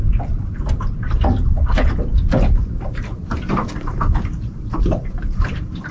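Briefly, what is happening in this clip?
Small waves lapping and slapping against a boat hull in irregular taps and splashes, over a low rumble of wind on the microphone.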